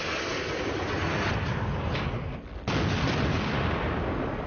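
A steady, loud jet engine roar during a takeoff run, then, nearly three seconds in, a sudden blast of a battleship's big guns firing, with heavy rumbling after it.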